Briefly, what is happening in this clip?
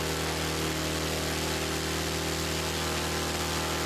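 AeroVee 2180 air-cooled flat-four aircraft engine with a Rotec throttle-body injector, running on its first start and turning the propeller.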